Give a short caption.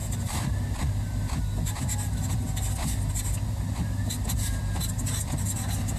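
A pen writing Chinese characters on a sheet of paper: many short, irregular scratching strokes of the tip on the paper, over a steady low hum.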